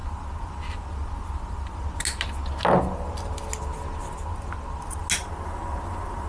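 Scissors cutting the tails of paracord: three sharp metallic snips, the loudest a little over two and a half seconds in, with a brief ring.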